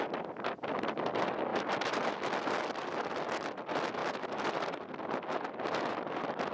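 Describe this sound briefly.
Wind blowing across the camera microphone: a steady rushing noise that rises and falls.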